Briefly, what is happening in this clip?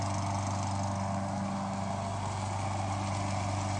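Petrol engine of a Craftsman rear-bag walk-behind lawn mower, converted to remote control, running steadily with a low, even hum.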